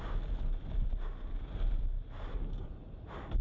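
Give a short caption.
Wind buffeting the camera microphone as a downhill mountain bike descends a rough trail, with the bike rattling and knocking over bumps throughout.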